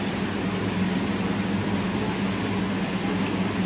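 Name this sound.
hum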